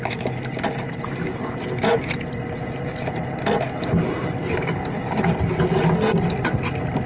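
Scattered metallic clicks and clinks of pliers working a frog lure's hooks free from a snakehead's mouth, the sharpest click about five and a half seconds in.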